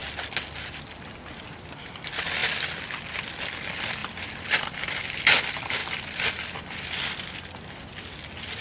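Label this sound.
plastic bag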